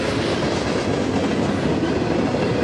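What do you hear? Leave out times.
Freight train cars rolling past close by: a steady rumble and rattle of steel wheels on the rails, with clickety-clack ticks as the wheels cross rail joints.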